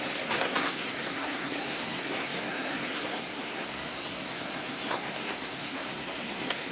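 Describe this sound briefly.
Steady rush of running water, like a stream, with a few sharp single clicks or knocks scattered through it.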